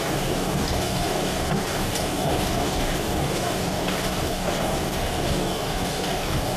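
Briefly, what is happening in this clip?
Sliced pork, bell peppers and onions in barbecue sauce sizzling in a skillet while being stirred, with three light clicks of the utensil against the pan.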